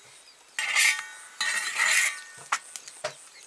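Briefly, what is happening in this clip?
A metal utensil scraping and clinking against an iron tawa as rotis are turned and pressed on it, in short irregular bursts, over a faint hiss of frying oil.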